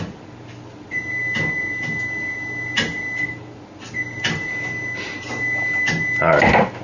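A timer alarm sounding two long, steady high-pitched beeps of about two seconds each, over faint clock-like ticking. A short louder noise comes about six and a half seconds in.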